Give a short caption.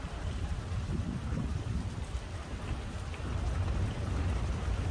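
Steady heavy rain with low rumbling swells underneath.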